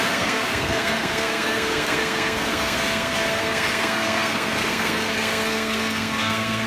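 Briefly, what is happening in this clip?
Automatic horizontal hydraulic baler running, its motor and hydraulic pump giving a steady hum of several tones. Two sharp metallic knocks come from the machine.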